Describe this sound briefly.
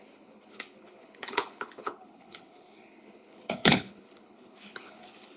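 Scattered light clicks and knocks of small objects being handled.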